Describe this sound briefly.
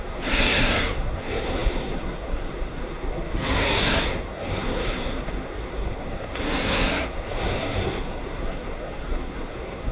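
A person breathing heavily close to the microphone: paired in-and-out breaths.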